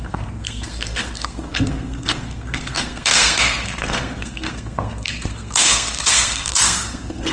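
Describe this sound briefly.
Close-miked eating of dal and rice: continual wet mouth clicks and chewing.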